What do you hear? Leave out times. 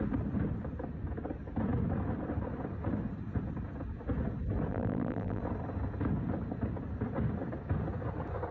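Fireworks display with many aerial shells bursting in quick succession: a near-continuous run of booms and sharp pops over a constant low rumble.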